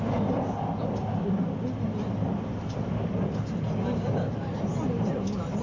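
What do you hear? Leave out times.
JR West 681 series electric train running at speed, heard inside a passenger car: a steady rumble of wheels on rail, with passengers chattering throughout.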